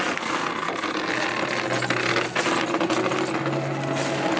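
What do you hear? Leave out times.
Dense metallic rattling and clicking from the armour and gear of a group of costumed Roman soldiers moving on foot.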